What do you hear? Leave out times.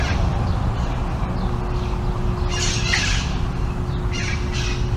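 Crow cawing in three short pairs of harsh calls, over a low steady background rumble.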